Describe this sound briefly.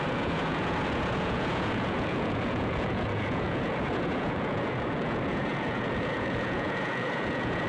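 Motorcycle riding at speed heard from an onboard camera: loud, distorted wind rush over the microphone, with a faint whine from the engine underneath.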